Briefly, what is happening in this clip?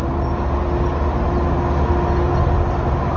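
Class 67 diesel-electric locomotives, with EMD 710 two-stroke V12 engines, hauling a rake of Pullman coaches past at speed.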